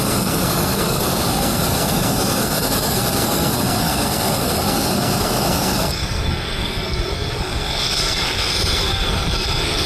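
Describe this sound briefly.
F-16 fighter jets taxiing, their jet engines running with a steady rush and a high whine.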